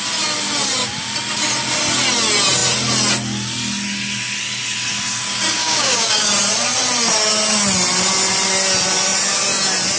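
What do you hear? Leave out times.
Angle grinder cutting through sheet-metal tin roofing.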